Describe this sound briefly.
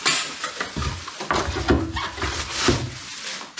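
A bench grinder being unpacked by hand: polystyrene packing pieces pulled off, plastic wrapping rustling and crackling, and irregular knocks and scrapes as the heavy grinder and its cardboard box are moved about on the worktop.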